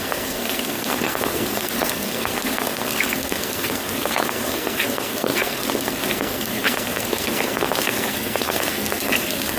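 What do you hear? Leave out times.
Rain falling on wet concrete pavement: a steady hiss with scattered sharp drip ticks.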